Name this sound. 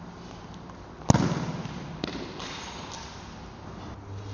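football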